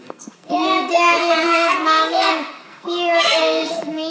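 A young child's voice sing-songing in long held notes, two drawn-out phrases with a short pause between them, without clear words.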